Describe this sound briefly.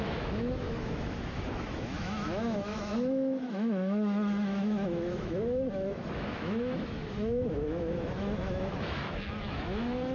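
Dirt bike engine heard on board, revving hard and rising and falling in pitch again and again with throttle and gear changes while racing.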